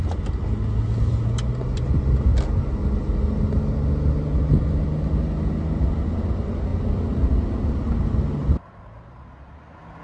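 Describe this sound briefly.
BMW E39 530i Touring's straight-six engine pulling through the gears, its pitch climbing and dropping back at each upshift.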